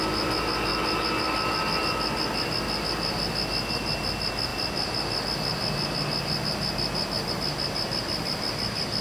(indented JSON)
{
  "title": "Taomi River, 埔里鎮桃米里 - Insect sounds",
  "date": "2015-09-17 06:27:00",
  "description": "Early morning, Birds singing, Insect sounds\nZoom H2n MS+XY",
  "latitude": "23.94",
  "longitude": "120.93",
  "altitude": "466",
  "timezone": "Asia/Taipei"
}